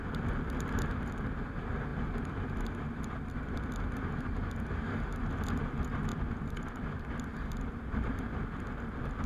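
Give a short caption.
Motorcycle riding steadily at road speed: wind rushing over the microphone and tyre and road noise, with the engine running underneath.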